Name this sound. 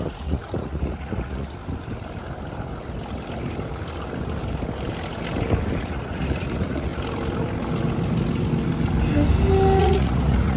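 diesel locomotive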